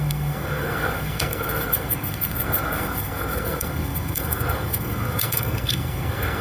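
Small metallic clicks of an Allen key turning a set screw out of the Azodin Blitz 2011 paintball marker's regulator, scattered and faint, with a sharp double click a little under five and a half seconds in.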